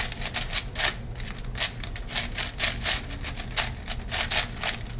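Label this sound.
puzzle cube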